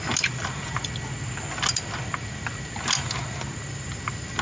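Four sharp metallic clicks, irregularly spaced a second or so apart, from a 3/8-inch-drive ratchet and socket extensions working a spark plug down in its well. Behind them, a steady high chirring of crickets.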